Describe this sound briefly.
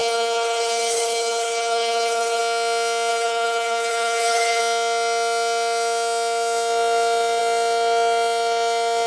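ACA Cyclone 120 naturally aspirated omnidirectional outdoor warning siren sounding a steady tone at full speed during a test, its pitch holding level without winding down.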